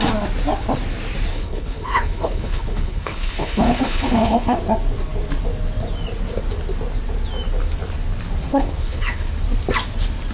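Aseel chickens clucking in short, scattered calls, faint throughout, with a sharp click about eight and a half seconds in.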